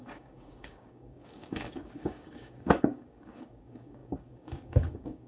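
A paper leaflet being handled and unfolded: a run of short rustles and crinkles, the loudest about two and a half and four and a half seconds in.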